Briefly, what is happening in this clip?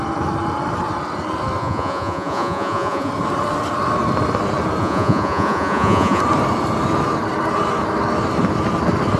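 Sur-Ron X electric dirt bike riding off-road: the electric motor whines over a rough rumble.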